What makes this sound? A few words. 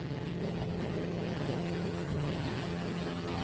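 UTV engine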